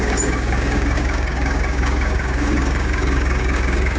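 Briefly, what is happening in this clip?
Engine of the yellow lifting machine running steadily at idle while it holds the engine and transmission.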